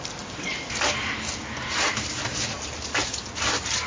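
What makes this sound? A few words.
digging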